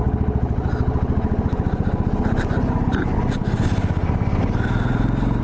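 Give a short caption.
Motorcycle engine running while riding a rough, unpaved mountain track, under a steady rush of wind and road noise with scattered knocks.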